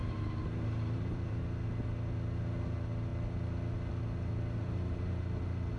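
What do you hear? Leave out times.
Can-Am ATV engine running at a steady pitch while cruising on sand.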